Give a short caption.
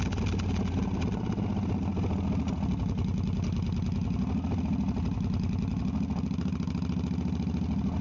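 Yamaha V Star 1300 V-twin with loud drag pipes.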